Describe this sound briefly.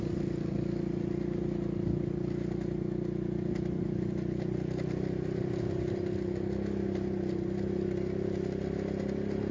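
Motorcycle engine running steadily under way.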